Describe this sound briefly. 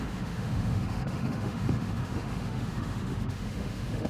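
Steady low drone and rumble of a car driving, heard from inside the cabin, with road and ventilation hiss on top.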